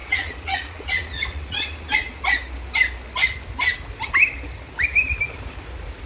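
Podenco puppies giving tongue while hunting: rapid, repeated high-pitched yelps, two to three a second, with a short lull about five and a half seconds in.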